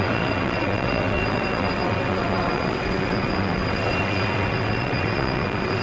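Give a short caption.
Induction melting furnace running: a low steady electrical hum and a thin high whine over an even rushing noise, unchanging throughout.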